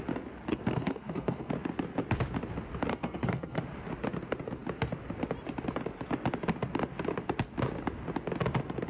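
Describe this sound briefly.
Large aerial fireworks display: many shells bursting in quick succession, a dense barrage of bangs that goes on without a pause.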